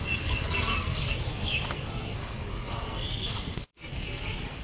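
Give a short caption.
Insects chirring in a steady, high, pulsing drone, with short falling bird-like calls here and there.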